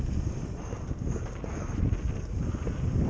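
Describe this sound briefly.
Wind buffeting the microphone over a mountain bike's tyres rolling fast on a dirt trail, with constant rattling from the bike.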